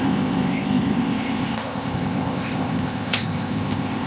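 Steady low hum of a running kitchen appliance, with a single light clack about three seconds in as a sheet pan is handled at the oven.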